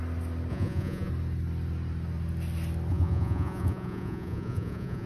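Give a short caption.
A steady low motor hum, even in pitch, with no change through the whole stretch.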